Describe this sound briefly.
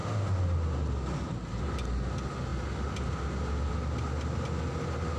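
A vehicle's engine and cab rumble, heard from inside the cab as it drives along a road.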